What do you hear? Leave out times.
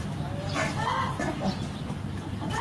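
Chickens clucking.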